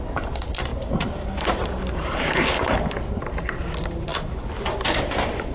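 Dominoes clicking against one another and tapping on a wooden table as they are gathered up by hand: scattered irregular clicks, the loudest about two and a half seconds in.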